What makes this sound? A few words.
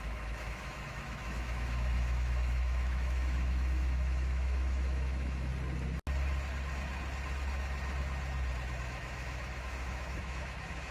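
truck engine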